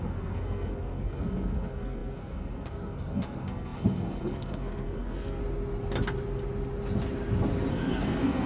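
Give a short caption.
Class 175 diesel multiple unit heard from inside while under way: a steady underfloor diesel engine drone with wheel and running noise.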